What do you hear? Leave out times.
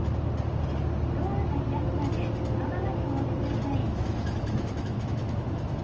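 Hino Blue Ribbon II city bus with automatic transmission, heard from inside the cabin, its diesel engine pulling hard as the bus accelerates.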